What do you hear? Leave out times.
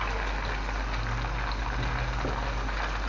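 Dried anchovies (ikan bilis) deep-frying in a wok of hot oil, a steady sizzle with faint scattered crackles as they fry toward crisp.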